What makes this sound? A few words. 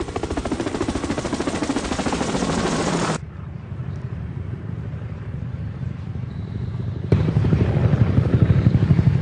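helicopter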